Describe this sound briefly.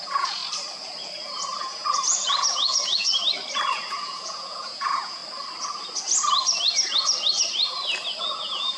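Wild birds chirping again and again, many calls given as quick runs of high notes, over a steady high-pitched drone that never lets up.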